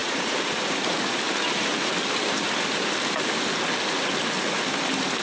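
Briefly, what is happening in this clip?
Rain falling into a flooded puddle: a steady patter with scattered sharper drips that slowly grows louder.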